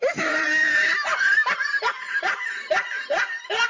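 Loud, shrill laughter: a high squealing laugh, then a run of short laughing bursts about three a second.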